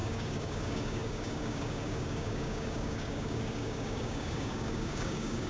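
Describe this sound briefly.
Bizon combine harvester running with its header reel and auger turning, heard from inside the cab as a steady mechanical din.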